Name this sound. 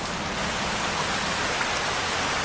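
rain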